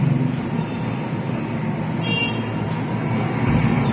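Steady low background rumble and hiss with no speech, with a faint short tone about two seconds in.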